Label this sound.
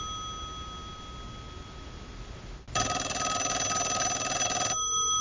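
telephone bell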